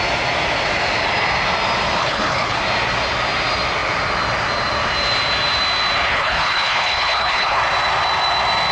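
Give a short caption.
Jet airliner engines running with a steady low hum.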